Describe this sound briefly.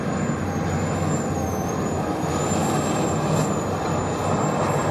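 Diesel engines and hydraulics of large hydraulic excavators (a Komatsu PC1250 and a Caterpillar 385) working in a pit, with articulated dump trucks, as a steady heavy rumble that grows gradually louder.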